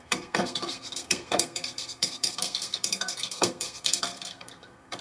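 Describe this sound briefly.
Thin rod clinking and rattling against the inside of an aluminium soda can as the water in it is stirred.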